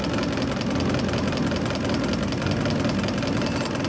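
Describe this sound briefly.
Denso rotary diesel injection pump being driven on a calibration test bench: a steady mechanical hum with a fast, even ticking.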